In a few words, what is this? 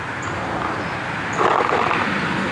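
ambient noise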